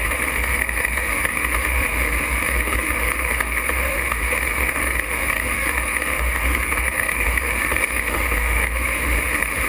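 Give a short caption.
On-board sound of an open-wheel dirt-track race car's engine.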